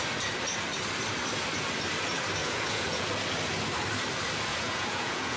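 Loaded CSX coal hopper cars rolling steadily past on steel wheels, with a continuous rumble and clatter of wheels on rail.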